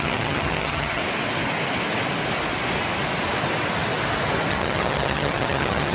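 Muddy floodwater rushing in a fast, steady torrent, a dense even roar of water that turns suddenly louder and deeper near the end.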